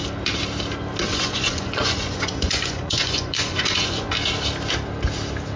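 Cooked rice being tipped from a perforated aluminium colander into a dough-lined pot, with a series of irregular light clinks and knocks from the metal colander as it is shaken and tilted.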